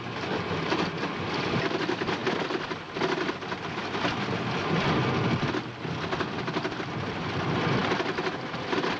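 Loud, steady rushing and rumbling noise, as in a jet aircraft cockpit in flight, dipping briefly about three and five and a half seconds in. Steady held tones come in near the end.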